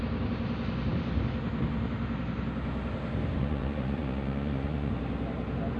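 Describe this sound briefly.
Motorized outrigger boat's engine running steadily under way, a loud, even drone.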